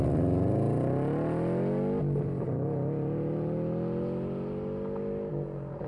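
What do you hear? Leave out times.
2015 Subaru STI's turbocharged 2.5-litre flat-four through a Tomei titanium catback exhaust.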